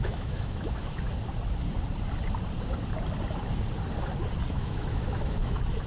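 Riverside ambience under a passing thunderstorm: a steady low rumble with faint scattered ticks, like water lapping or drops. No single event stands out.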